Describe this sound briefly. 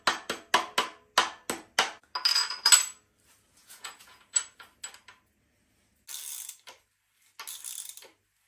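A hand ratchet wrench clicking in several short bursts as it spins the crank hub bolt down on a BMW S38B36 engine, after a quick run of sharp metallic clinks and knocks from the hub and bolt being fitted.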